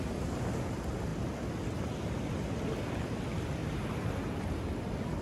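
Small river waves washing onto a sandy shore in a steady rush, with wind buffeting the microphone.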